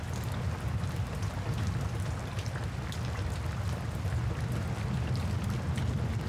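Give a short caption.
Steady rain falling on wet pavement: an even hiss of rainfall full of small individual drop splashes, with a steady low rumble underneath.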